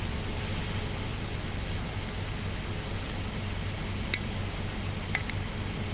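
Steady drone of a car ferry's machinery with wind rushing across the open upper deck, a low hum under an even hiss. Two short, high clinks come a second apart about two-thirds of the way in.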